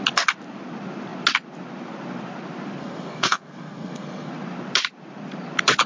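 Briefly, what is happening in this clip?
Computer keyboard being typed on slowly, one key at a time: about a dozen separate keystrokes, some in quick pairs, at irregular gaps over a steady low hiss.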